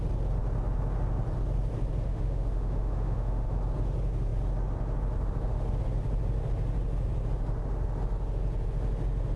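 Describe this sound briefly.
Semi truck's diesel engine running steadily at highway cruising speed: a continuous low drone mixed with road noise.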